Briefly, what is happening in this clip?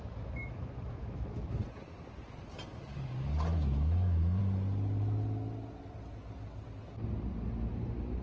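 Car engines running low and steady.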